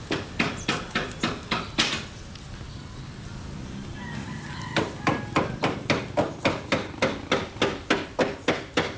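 Rapid, evenly spaced knocking, about three or four strikes a second: a short run near the start, then a longer, louder run from about four and a half seconds in.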